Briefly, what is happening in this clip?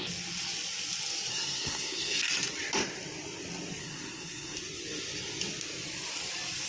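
Corn kebabs deep-frying in hot oil with a steady sizzle, and now and then the sharp knock of a wooden spatula against the pan.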